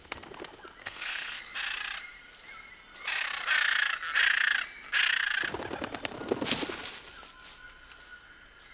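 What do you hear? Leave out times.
Tropical forest ambience: a steady high insect drone with faint bird whistles, broken by several louder rough bursts of noise.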